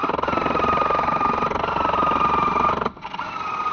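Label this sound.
auto body repair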